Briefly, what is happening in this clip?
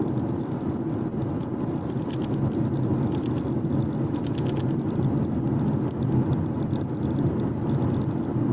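A car driving at steady speed.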